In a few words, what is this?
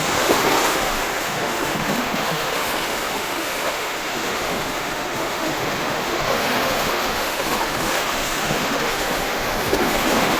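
rain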